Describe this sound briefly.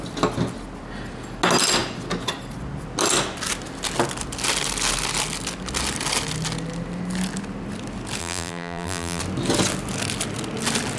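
Small plastic parts bags crinkling as they are handled and opened.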